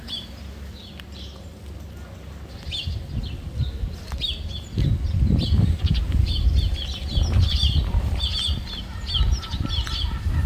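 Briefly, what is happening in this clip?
Small birds chirping in short repeated notes throughout.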